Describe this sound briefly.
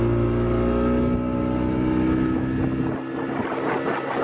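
Speedboat motor running hard and climbing gently in pitch as the boat gets under way.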